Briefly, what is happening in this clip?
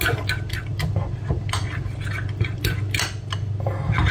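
A kitchen utensil clinking and tapping irregularly against a bowl, breaking up tuna into beaten egg, over a low steady hum.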